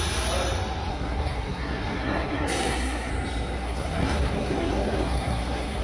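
A New York City subway train rumbles as it comes to a stop at the platform. About two and a half seconds in there is a sudden hiss of air from the brakes, and the doors slide open shortly after.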